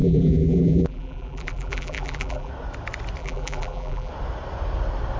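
Loud low rumble of a vehicle on the move that cuts off abruptly about a second in. Then comes a quieter vehicle hum with two quick runs of rapid clicking.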